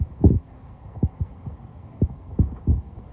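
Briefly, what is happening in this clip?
Wind buffeting the microphone in irregular low thumps and rumble.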